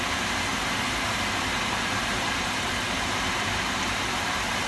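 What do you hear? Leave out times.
Hot oil sizzling steadily as sesame-coated binangkal dough balls deep-fry in a pot.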